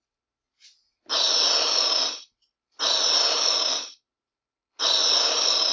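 A person blowing up a balloon by mouth: three long breaths out into it, each about a second long, with short pauses between.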